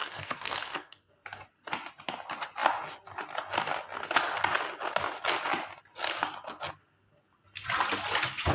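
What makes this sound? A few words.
running water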